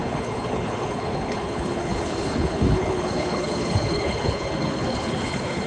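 Hokuso Railway 7500-series electric train rolling slowly along the platform as it pulls in: a steady rumble of wheels on rail with faint high steady tones, and a single thump about three seconds in.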